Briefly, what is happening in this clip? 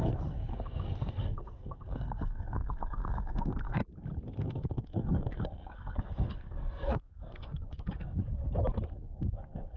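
Water sloshing and bubbling around a diver's action camera, underwater and breaking the surface, with frequent knocks and scrapes against the camera.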